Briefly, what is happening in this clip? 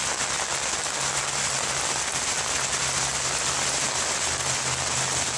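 Steady rain falling on asphalt pavement, an even hiss of drops.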